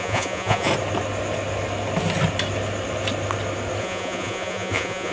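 Keys on an Asus laptop keyboard pressed one at a time while navigating the BIOS menus: several light clicks at uneven intervals, the sharpest about five seconds in. A steady low hum runs underneath.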